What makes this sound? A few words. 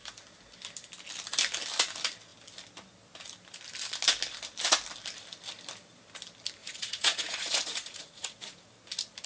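card pack wrapper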